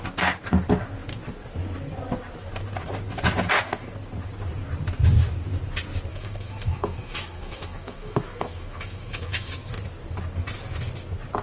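Kitchen knife cutting an apple on a wooden cutting board: two sharp knocks, about half a second in and three seconds later, as the blade goes through onto the board, then faint clicks and scrapes as the core is cut out.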